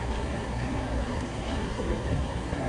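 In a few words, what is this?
background noise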